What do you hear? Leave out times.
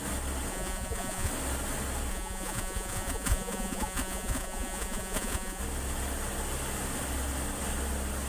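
A ship's engines drone steadily under way, with the rush of the churning propeller wake behind the stern.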